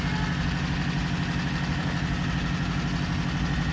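A steady low drone with a fast, even pulse, like an engine idling.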